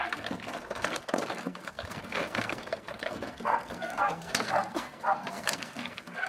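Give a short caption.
Two-month-old Belgian Malinois puppy giving short, irregular yips and whimpers, mixed with scattered knocks and rattles.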